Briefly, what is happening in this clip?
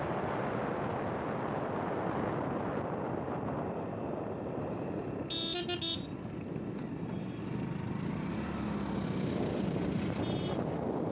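Steady rush of wind and road noise from riding a motorcycle on an open road.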